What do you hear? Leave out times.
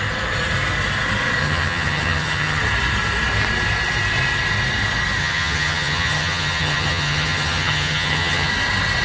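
Steady mechanical hum with a high whine in it, with low rumbles that come and go.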